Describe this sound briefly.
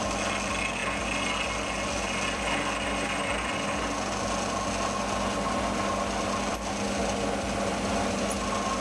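Vertical milling machine running steadily while its milling cutter takes a cut across an aluminium block. The machine's pitch shifts a few times.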